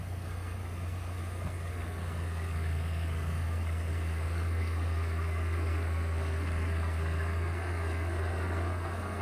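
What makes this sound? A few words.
bulldozer engine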